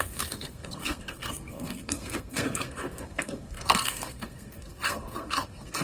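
A kitten chewing with faint crunching: a run of small, irregular clicks, a little louder about three and a half seconds in.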